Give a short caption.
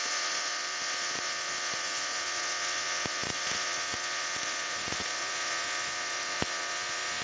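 AC TIG welding arc on aluminum from an HTP Invertig 221, a steady electric buzz with irregular crackling ticks, held unbroken as a continuous bead is run over the tacks.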